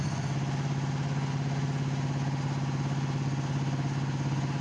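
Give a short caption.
Go-kart's small petrol engine idling steadily, just after being started on choke.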